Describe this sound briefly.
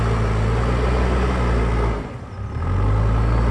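JCB backhoe loader's diesel engine working under load as it pushes dirt with the front bucket, its revs dipping briefly a few times and picking up again. It grows louder as the machine comes closer.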